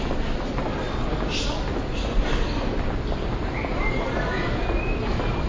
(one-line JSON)
{"title": "Düsseldorf, HBF, Haupteingangshalle - düsseldorf, hbf, haupteingangshalle", "date": "2009-01-24 16:19:00", "description": "At the main entrance of the main station.\nsoundmap nrw: social ambiences/ listen to the people - in & outdoor nearfield recordings", "latitude": "51.22", "longitude": "6.79", "altitude": "44", "timezone": "Europe/Berlin"}